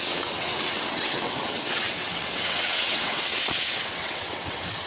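Skis sliding and scraping over packed snow on a descent: a steady hiss.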